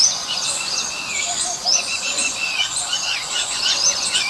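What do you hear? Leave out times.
Small birds chirping, many short high calls overlapping.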